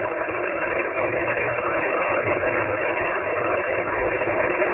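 HF amateur radio receiver hissing steadily with band noise through its speaker on an open sideband channel, with no station transmitting: the pause while net control listens for check-ins.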